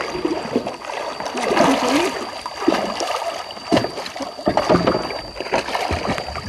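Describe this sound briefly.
A bamboo raft being paddled: irregular splashing of paddles in the water, with several sharp knocks.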